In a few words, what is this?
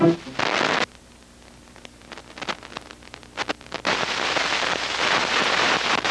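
noise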